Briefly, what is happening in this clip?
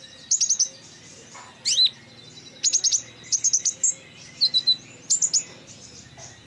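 Kolibri ninja sunbird singing in a chatty run of high, sharp chirps and quick trills in irregular bursts.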